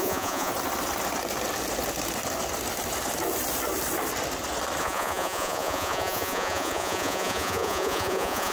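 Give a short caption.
Live-steam model NSWGR C38 class locomotive running with a train of model coaches.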